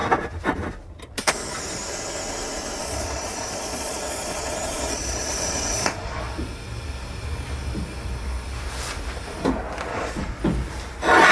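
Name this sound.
welding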